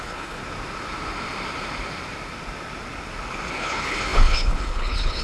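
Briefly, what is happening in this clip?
Ocean surf breaking and washing up the beach, a steady rushing wash.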